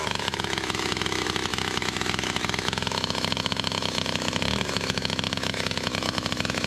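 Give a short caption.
Gas chainsaw cutting brush and small saplings close to the ground.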